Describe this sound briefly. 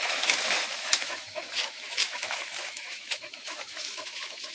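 Hunting dogs at the foot of a tree where they have treed an animal, taken for an opossum, their yelping mixed with brush rustling and twigs snapping as they scramble at the trunk.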